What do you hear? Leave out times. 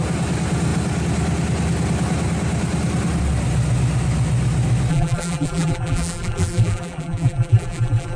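Freshly installed four-barrel-carbureted V8 running in its first start-up after the swap, mostly at a steady idle. Its note shifts a few times.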